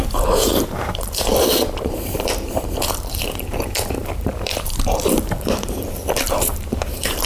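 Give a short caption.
Close-miked eating: a man biting into and chewing a butter chicken leg piece, heard as irregular clicks and mouth smacks.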